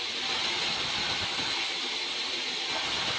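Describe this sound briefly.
Large vertical band saw running and ripping wooden boards into beams: a loud, steady hiss.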